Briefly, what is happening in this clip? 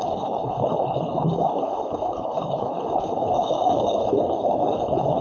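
Muffled underwater rushing and gurgling of scuba divers' exhaled bubbles, heard through a camera's waterproof housing.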